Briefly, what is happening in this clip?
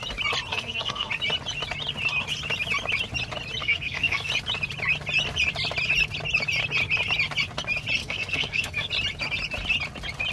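A brood of young chicks peeping continuously, with many high calls overlapping. A low steady hum runs underneath, and a single brief thump comes late on.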